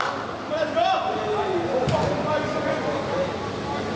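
Indistinct voices of people talking and calling out, with two sharp knocks, one near the start and one about two seconds in.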